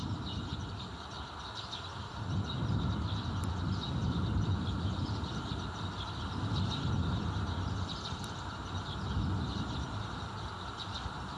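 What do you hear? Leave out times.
Distant thunder in long, low rolls that swell and fade again and again.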